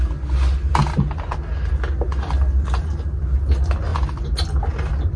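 Someone eating a takeaway meal: scattered small clicks and crunches of food and packaging, over a steady low room hum.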